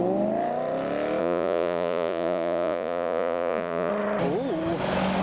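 BMW E92 M3's V8 accelerating hard away, its pitch climbing and then stepping down at upshifts about two and four seconds in.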